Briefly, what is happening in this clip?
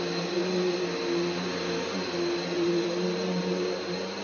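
Bernina 6100 upright vacuum cleaner running steadily on carpet, its motor giving a high, steady whine over a lower hum as it is pushed back and forth, with the brush roll sweeping the pile.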